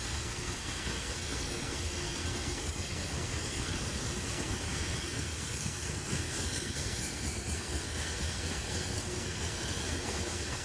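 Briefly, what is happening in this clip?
Freight cars of a slow-moving manifest train rolling past: a steady rumble of steel wheels on the rails with clicking over the rail joints.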